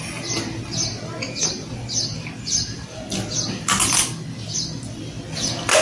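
Crisp crunching as a whole raw cucumber is bitten into, a cluster of crunches about four seconds in and another near the end as it is chewed. Small birds chirp repeatedly in the background.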